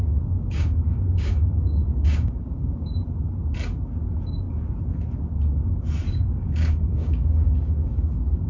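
Camera shutter firing again and again, about eight sharp clicks at irregular intervals, some in quick pairs, over a steady low hum, with a few faint short high beeps between shots.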